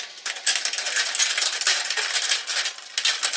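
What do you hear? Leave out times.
Tin snips cutting a galvanized corrugated steel roofing sheet: a quick, continuous run of sharp metallic crunches and clicks as the blades bite through the sheet.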